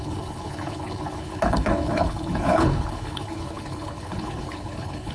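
Meat and sauce simmering in a pressure-cooker pot with the lid off, a steady bubbling hiss. A few knocks about one and a half seconds in and a loud clunk about two and a half seconds in as the steel lid is handled and set down.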